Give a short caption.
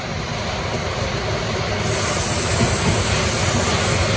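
SBB Re 4/4 II electric locomotive rolling slowly along station tracks.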